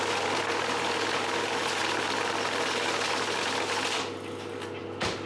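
Electric banknote counting machine running, riffling a stack of paper notes through with a steady motor hum. The riffling stops about three and a half seconds in, leaving a fainter hum, and a single sharp click follows near the end.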